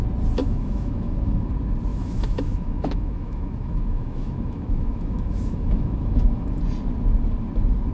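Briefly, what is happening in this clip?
Cabin sound of a Mini Clubman being driven.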